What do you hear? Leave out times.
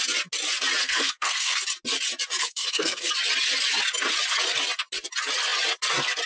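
Hand scraper rasping against a wall as it scrapes off old tile adhesive, a continuous run of scraping strokes broken by many short pauses.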